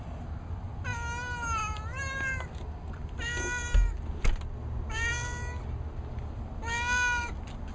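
Cat meowing repeatedly, about six meows each under a second long. Two dull thumps about halfway through.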